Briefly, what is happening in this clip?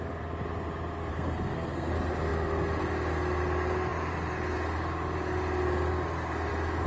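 Diesel engine of a Hintech sugarcane grab loader running steadily as it works its boom and grab loading cane, its note swelling and easing a few times.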